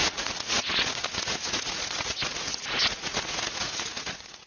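Dense crackling: many rapid, irregular clicks and pops, fading out near the end.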